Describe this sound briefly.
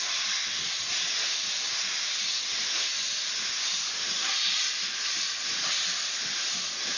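Steam tank locomotive moving slowly off with a train, giving a loud, continuous hiss of escaping steam.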